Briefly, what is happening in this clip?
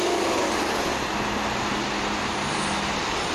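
Steady traffic noise from a busy multi-lane city avenue.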